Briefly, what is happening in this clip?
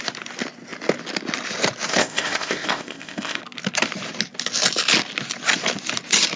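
Cardboard Lego box being opened and sealed plastic bags of Lego pieces handled.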